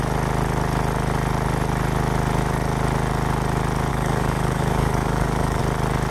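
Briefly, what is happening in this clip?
Small engine-driven water pump running steadily as it pumps water out of a lake, with a steady engine drone.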